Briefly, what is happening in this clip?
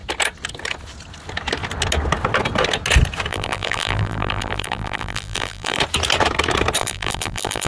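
Metal parts clinking, tapping and rattling as the shifter linkage is fitted back onto the riding mower's transmission, with a few dull knocks.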